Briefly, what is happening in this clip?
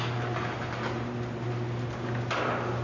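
Overhead garage door opener running as the shop door goes up: a steady motor hum with a few knocks from the door.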